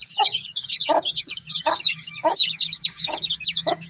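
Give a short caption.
A brood of chicks peeping continuously in high, overlapping chirps.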